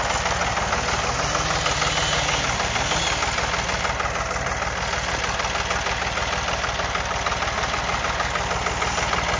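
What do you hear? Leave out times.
1971 Massey Ferguson 135 Ebro tractor engine running steadily at a low idle, an even, fast knocking of firing strokes.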